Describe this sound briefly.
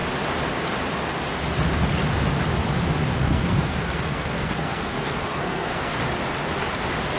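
Heavy rain pouring down steadily.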